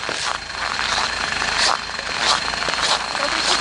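Footsteps crunching on packed snow, about one every 0.6 s, over the steady low rumble of a backhoe loader's diesel engine running nearby.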